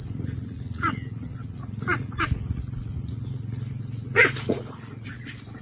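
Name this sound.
duck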